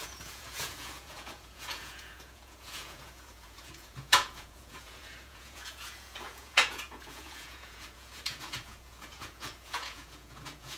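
Gloved hands working inside the top of a wood stove, pulling out crushed fiberglass wool insulation that was blocking the flue: scattered light scrapes and knocks against the stove, with two sharper knocks about four and a half and six and a half seconds in.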